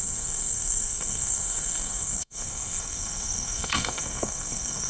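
Steady high-pitched insect chorus, cut off for an instant about two and a half seconds in, with a single sharp click about three and a half seconds in.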